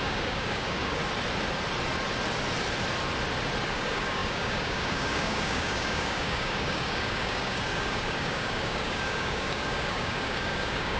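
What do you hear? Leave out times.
Water spilling through the open spillway gates of a hydroelectric dam into the river below.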